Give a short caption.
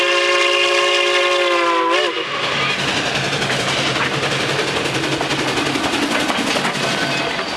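Narrow-gauge steam train passing.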